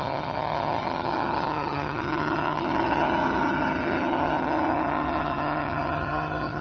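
Robart R780 seven-cylinder radial engine of a scale model Fairchild PT-23 droning in flight. Its pitch falls in the first second, rises and grows louder about two seconds in, then holds steady.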